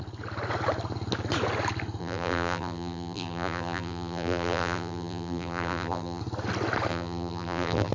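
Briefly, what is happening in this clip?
An engine running steadily as a low hum, under water sloshing and wind buffeting the microphone in short surges, with a couple of brief louder knocks.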